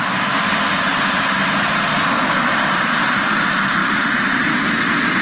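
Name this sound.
motorcycle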